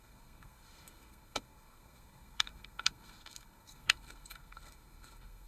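A handful of small, sharp clicks and taps from hands working the control-panel cover and settings at the top of an Audison SR car amplifier, a few seconds apart, with the loudest about four seconds in.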